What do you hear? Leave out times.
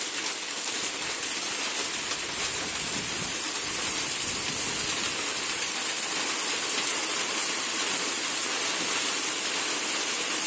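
Heavy rain pouring steadily on trees and a road, driven by wind, as a dense, even hiss.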